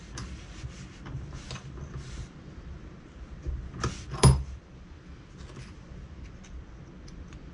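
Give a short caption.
Small steel pieces and hand tools clinking and clattering at a bench vise.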